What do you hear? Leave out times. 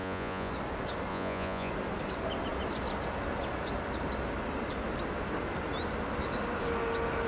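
Many wild birds chirping and singing.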